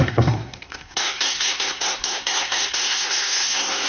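A couple of dull thumps, then a compressed-air blow gun blasting dust and grit out of an RC car's chassis. The hiss starts about a second in as a string of short, quick bursts and turns into a steady blast about three seconds in.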